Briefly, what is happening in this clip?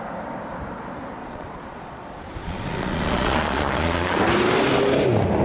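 A car passing by outdoors.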